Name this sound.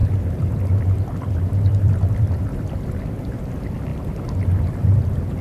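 glacier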